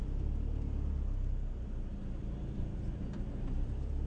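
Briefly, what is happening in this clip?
Steady low rumble of a van's engine and tyres heard from inside the cab while it drives slowly and turns.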